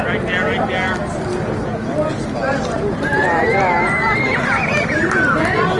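Overlapping chatter of players and spectators at a baseball field, with a long high-pitched call held for about two seconds from about three seconds in.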